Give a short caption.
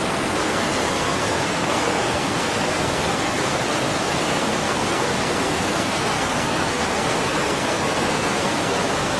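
Whitewater river rapids tumbling over rocks: a loud, steady rush of water.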